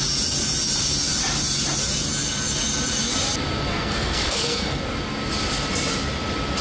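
Pearson hydraulic press brake running in a sheet-metal shop, with a steady hum and a high whine, and a few clanks as perforated steel sheet is shifted on the press bed. A loud hiss cuts off about halfway through.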